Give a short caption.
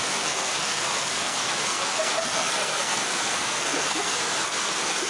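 Muddy floodwater rushing and pouring in a steady, continuous torrent.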